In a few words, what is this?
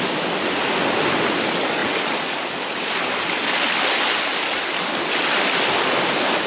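surf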